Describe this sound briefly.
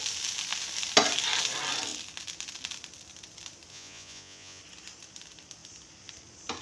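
Indian mackerel frying in coconut oil on a flat tawa, a steady sizzle, broken by sharp clicks and scrapes of a steel spatula as the fried fish is lifted off.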